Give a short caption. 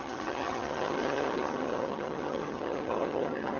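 A toilet flushing.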